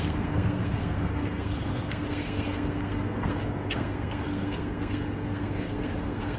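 Dog eating from a bowl: small irregular crunches and clicks of its chewing, with one sharp knock right at the start and a faint steady hum behind.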